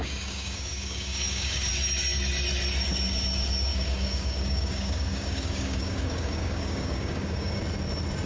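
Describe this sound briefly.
Norfolk Southern diesel freight trains passing close by: a steady deep diesel rumble under the rolling noise of freight cars on the rails.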